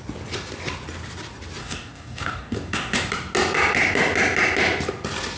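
Ajax powdered cleanser pouring from its canister with a faint soft hiss. From about two seconds in comes a quick run of taps on the canister, about four a second, shaking the powder out, loudest in the middle of the run.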